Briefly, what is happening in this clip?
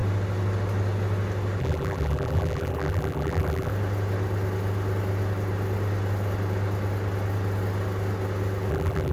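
Steady electric motor hum with fan air noise, typical of a kitchen range hood fan running over the stove.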